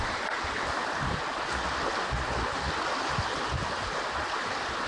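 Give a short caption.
Steady rush of flowing river water.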